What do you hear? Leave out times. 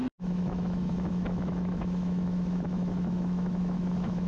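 A 150-horsepower outboard motor driving a fishing boat at speed.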